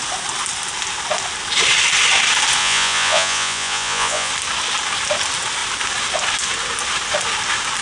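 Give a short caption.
Crumpet batter frying in a hot frying pan: a low, steady sizzle with small crackles all through.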